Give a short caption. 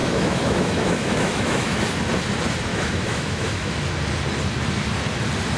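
Mixed freight train's cars (covered hoppers, boxcars, a tank car) rolling past close by, their steel wheels running on the rails in a loud, steady noise that swells and eases slightly as the cars go by.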